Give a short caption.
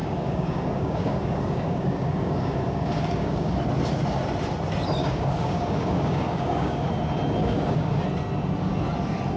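Malayan Railway ETS electric train running at speed, heard from inside the passenger car: a steady rumble of wheels on the track, with an occasional short knock.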